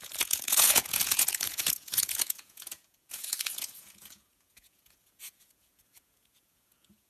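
Foil wrapper of a Panini Prizm football card pack crinkling and tearing as it is ripped open, loud for about three seconds, with a shorter rustle about three and a half seconds in. After that come a few faint clicks as the stack of cards is handled.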